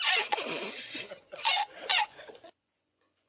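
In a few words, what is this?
man laughing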